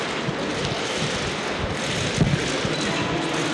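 A steady, loud rushing noise like blowing air, with a few dull low thumps about two and a half seconds in.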